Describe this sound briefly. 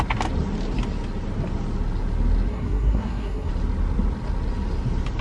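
A car driving, heard from inside the cabin: a steady low rumble of engine and road noise, with a few short clicks scattered through it.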